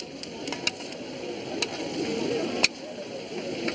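Metal spatulas scraping and clanking against a large steel pan as sauced fried chicken is tossed, with sharp clinks now and then and one loud clank nearly three seconds in.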